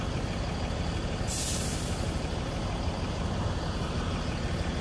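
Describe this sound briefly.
Heavy diesel bus engine running close by on a narrow road.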